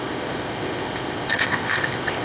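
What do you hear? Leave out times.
Small sharp clicks and taps of a precision screwdriver and plastic parts at the rear of a disassembled Canon EF 50mm f/1.8 II lens.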